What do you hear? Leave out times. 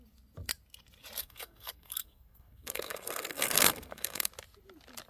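Handling sounds of a soju bottle being opened: sharp clicks and ticks as the metal screw cap is twisted off.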